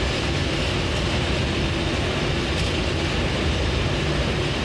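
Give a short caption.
Electric-hauled freight train rolling past: a steady rumble of wagon wheels on the rails with a faint steady hum.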